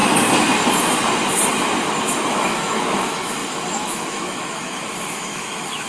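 The tail end of a freight train of open wagons and its brake van passing at speed, steel wheels rumbling and clattering on the rails, with brief high squeaks recurring about once a second. The sound fades steadily as the train draws away.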